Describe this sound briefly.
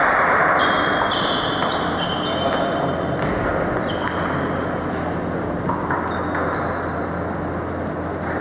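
Table tennis balls clicking and pinging as they bounce off tables, bats and the floor: many short, sharp bounces throughout, ringing in a large echoing hall.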